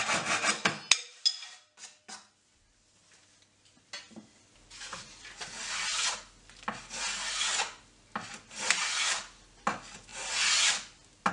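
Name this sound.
sanding block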